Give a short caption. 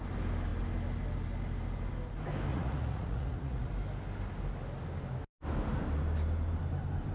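City street traffic.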